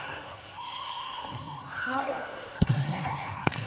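A futsal ball kicked on the court: a sharp thump about two and a half seconds in, then a lighter knock shortly after, over players' shouting.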